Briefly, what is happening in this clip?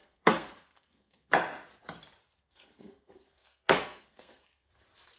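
Knife or cleaver chopping fish on a wooden cutting board: a quick run of sharp chops.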